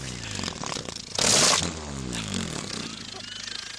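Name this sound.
car exhaust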